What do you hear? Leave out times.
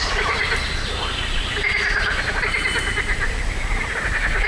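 A chorus of frogs calling from the water.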